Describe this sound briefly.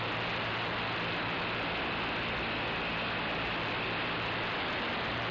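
Electric RC glider's motor and propeller running at steady power, heard from on board: a loud, dense rushing noise with a constant high whine and a low steady hum.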